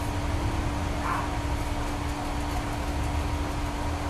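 Steady low rumble of room noise with a constant electrical hum.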